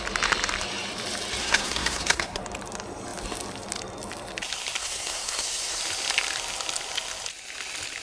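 Hot metal blade melting into a red lipstick, the wax sizzling and crackling with many small sharp pops.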